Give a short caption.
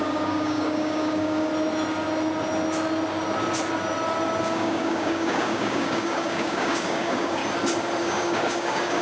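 Interior sound of a Z 6300 electric multiple unit under way: a whine in several tones rising slowly and steadily in pitch as the train gathers speed, over the steady rumble of the running car, with sharp clicks now and then.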